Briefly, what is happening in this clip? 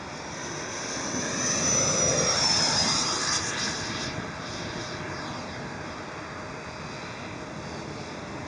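Electric ducted fan of a 90mm RC jet (an 11-blade fan on a 1500kv inrunner) whining as the model flies a pass.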